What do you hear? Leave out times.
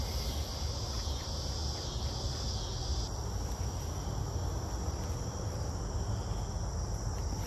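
An evening insect chorus of crickets and other insects trilling steadily.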